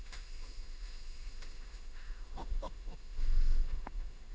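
Wind buffeting the action-camera microphone over water moving around a small boat, with one strong gust a little past halfway. A few light clicks and brief squeaks from the rod and reel.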